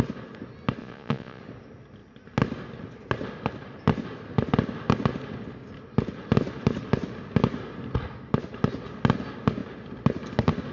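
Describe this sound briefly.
Fireworks display.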